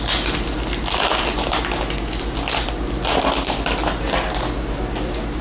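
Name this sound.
card pack wrapper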